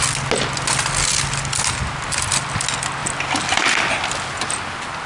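Rattan swords striking shields and armour in sparring: sharp hollow knocks, the loudest about three and a half seconds in, with lighter clatter and rustling of armour between.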